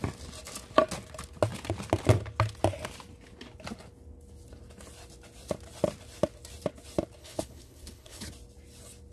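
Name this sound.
handling noise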